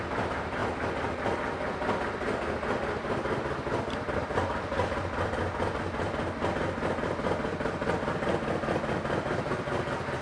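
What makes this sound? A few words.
motorcycle engine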